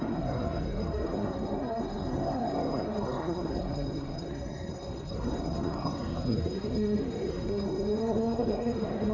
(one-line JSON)
{"title": "Lida, Belarus, at the church", "date": "2015-08-01 08:40:00", "latitude": "53.89", "longitude": "25.30", "altitude": "145", "timezone": "Europe/Minsk"}